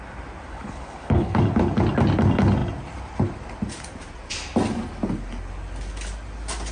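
Metal baking tray of cake batter knocked down on a wooden table about eight times in quick succession, settling and levelling the batter; a single knock follows a couple of seconds later.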